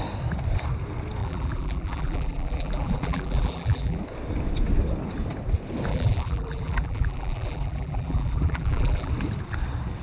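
Wind buffeting an action camera's microphone during a fast mountain-bike descent on a dirt trail, with a steady rumble of tyres over dirt and frequent sharp rattles and clicks from the bike.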